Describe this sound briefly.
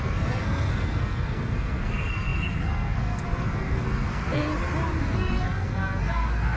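Busy city-street traffic: the steady rumble of buses, cars and motorbikes passing close by.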